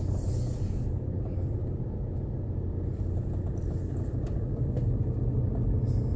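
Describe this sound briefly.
Steady low road rumble of a car driving along, heard from inside the cabin.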